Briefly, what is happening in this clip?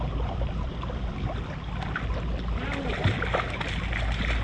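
River water running steadily.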